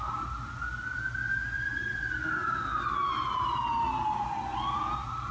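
Emergency-vehicle siren in a slow wail: the pitch rises for about two seconds, falls for about two and a half, then rises again near the end.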